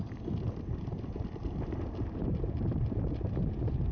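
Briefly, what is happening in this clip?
Wind buffeting the microphone over the rumble of a homemade electric go-kart's tyres rolling along a paved path.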